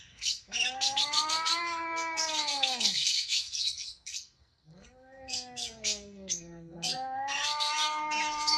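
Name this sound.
cat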